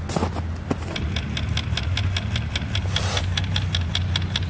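Vintage Ski-Doo snowmobile engine idling steadily. From about a second in, the small reel on an ice-fishing rod clicks about five or six times a second as line runs down the hole.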